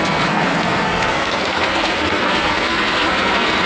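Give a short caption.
A rake of Hornby OO gauge HAA hopper wagons running along model track.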